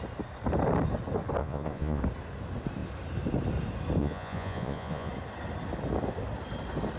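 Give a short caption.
Double-stack container cars of a CN freight train rolling past: steel wheels on rail making a steady rolling noise.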